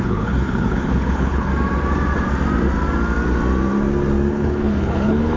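Kawasaki Ninja ZX-10R inline-four with an SC Project S1 exhaust under way, heard under heavy wind rumble. The engine note rises slowly, dips about two-thirds of the way through, then climbs again near the end.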